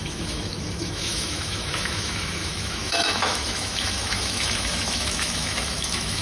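Hot oil with cumin, fennel and curry leaves sizzling steadily in a steel kadhai. About two and a half seconds in there is a sharp metallic clatter as sliced onions go in, and the sizzle carries on as they fry.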